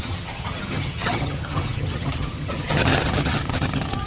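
Ambience of a hall between numbers: a steady low hum under faint audience murmur and scattered small clicks and knocks.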